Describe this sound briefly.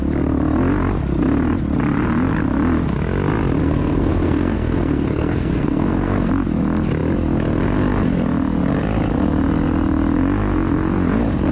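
Gas Gas 350 four-stroke single-cylinder enduro motorcycle engine running, its revs rising and falling.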